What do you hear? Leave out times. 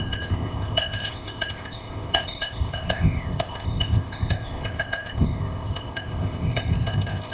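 Cowbells on grazing cattle clanking and ringing irregularly, with a gusty low rumble of wind on the microphone.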